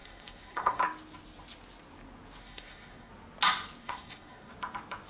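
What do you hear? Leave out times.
Steel oil pump roller chain and sprocket of a BMW M52 engine clinking and rattling as they are handled and fitted onto the engine: a few short sharp metallic clinks with a brief ring.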